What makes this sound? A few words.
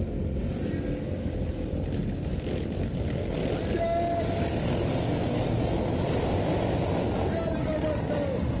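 motorcycle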